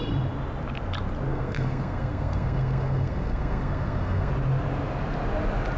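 Steady low rumbling background noise, with a few faint clicks as a person chews a burger.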